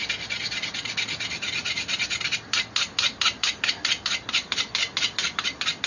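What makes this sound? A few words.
hand sanding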